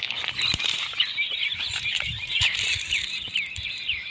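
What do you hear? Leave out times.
Small birds chirping rapidly and without a break, high-pitched, with footsteps and rustling through dry leaves and twigs.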